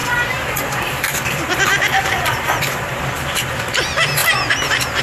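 Crunching and chewing of raw cucumber: scattered sharp crunches of bites. Short high-pitched calls sound faintly in the background, one cluster about four seconds in.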